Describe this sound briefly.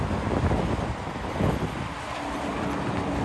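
Highway traffic.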